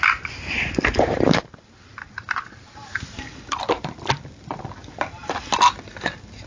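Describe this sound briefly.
Handling noise of a die-cast toy car being dipped in a small plastic tub of water and picked up from the playset.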